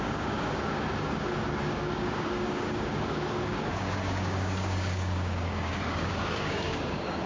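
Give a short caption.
V/Line VLocity diesel multiple unit running past close by, with a steady drone from its underfloor diesel engines over the noise of its wheels on the rails.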